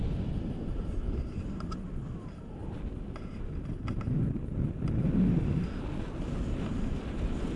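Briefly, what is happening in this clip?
Airflow buffeting the camera's microphone in flight on a tandem paraglider: a steady low rumble. Voices talk indistinctly at times.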